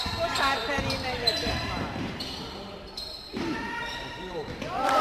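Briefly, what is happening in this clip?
Basketball being dribbled and bounced on a sports hall floor during a game, with players' shouts echoing in the hall.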